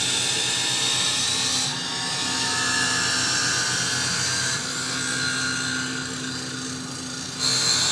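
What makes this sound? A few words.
lens edger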